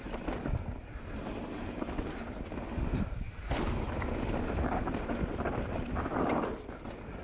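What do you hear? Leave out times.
Mountain bike descending a rough dirt trail at speed: tyres rolling over dirt and roots, with frequent knocks and rattles from the bike and wind buffeting the microphone.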